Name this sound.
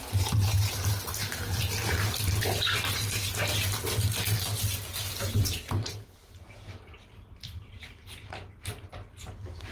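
shower water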